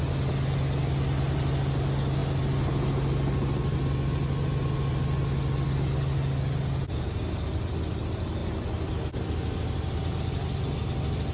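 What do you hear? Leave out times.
Cabin noise of a light helicopter in flight: the engine and rotor running in a steady, loud drone with a strong low hum.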